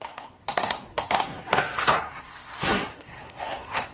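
Long acrylic nails scratching and tapping on a cardboard box of Melano CC sheet masks held close to the microphone: a dense run of crackly scratches starting just after a moment of silence.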